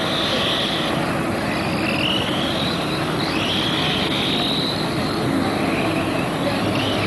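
Radio-controlled race cars' motors whining, their high pitch rising and falling several times as they accelerate, brake and pass, over a steady rumbling background noise.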